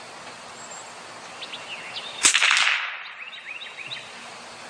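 A single shot from a CZ 457 bolt-action .22 LR rifle about halfway through: one sharp crack with a short fading echo.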